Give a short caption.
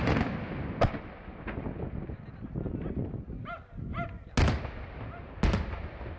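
Aerial firework shells bursting one after another, a dense run of sharp bangs with rolling echoes.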